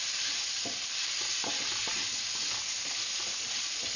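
Steady sizzling of a stir-fry in a nonstick wok, with a wooden spatula scraping and knocking against the pan a few times as the wood ear mushrooms, beef and leek are turned.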